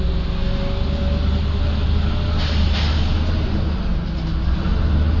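Iveco EuroRider city bus running under way, heard from inside the passenger cabin: a steady low drone from the engine and driveline, with a faint whine that rises slightly and fades in the first couple of seconds. About two and a half seconds in comes a short hiss.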